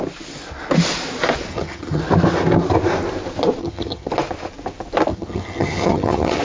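Glued ABS plastic lid of a lithium battery case being pried and pulled off: irregular cracks, creaks and scraping as the glue seal gives way, with a loud crack near the end.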